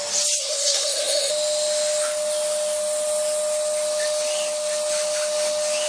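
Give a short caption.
Vacuum cleaner switched on, its motor whine rising quickly to a steady pitch over a loud suction hiss as it draws concrete dust out of a drilled hole.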